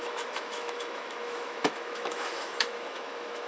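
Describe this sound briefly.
Scattered clicks and knocks from an open CB radio chassis and its cables being handled on a workbench.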